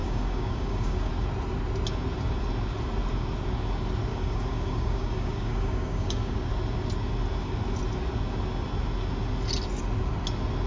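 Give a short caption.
Scampi sauce simmering in a stainless steel frying pan on an induction hob: a steady sizzle over a constant hum.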